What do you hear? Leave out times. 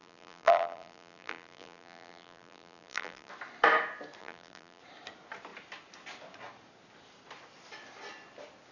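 Scattered, irregular metallic clinks and knocks of metal tools and parts being handled on a workbench, with no steady motor hum.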